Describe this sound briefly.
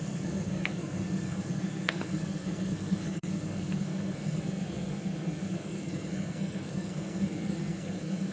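Steady mechanical hum with a hiss, as from a kitchen fan or appliance running. Over it come a few sharp clicks of kitchenware against a metal bowl as sauce ingredients are added.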